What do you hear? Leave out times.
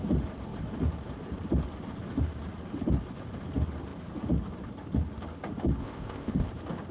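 Car driving slowly through a flooded street, heard from inside the cabin: a steady mix of engine and water noise.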